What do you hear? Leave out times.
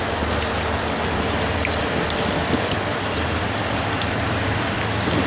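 Steady rain hiss with scattered drop ticks, over the low, steady rumble of Union Pacific diesel freight locomotives rolling slowly toward the listener.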